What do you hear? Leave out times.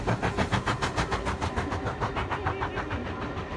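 Steam locomotive working hard with rapid, rhythmic chuffing that grows louder as it approaches.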